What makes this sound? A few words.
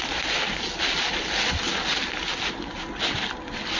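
footsteps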